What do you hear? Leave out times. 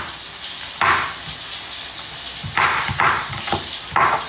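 Knife dicing vegetables on a cutting board.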